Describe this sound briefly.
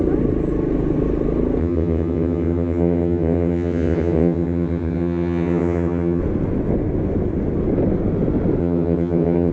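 Motorbike engine running while riding, mixed with steady wind rumble on the bike-mounted camera's microphone.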